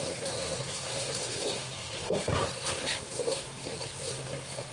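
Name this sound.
water tap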